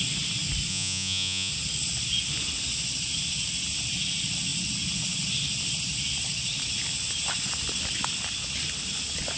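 Steady chorus of insects singing in several high pitches, with faint footsteps on a dirt path in the second half.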